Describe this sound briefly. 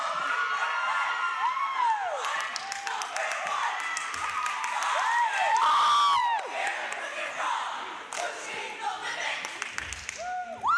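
Cheerleading squad and crowd shouting and cheering, with sharp claps and the thuds of stunts on the mat throughout.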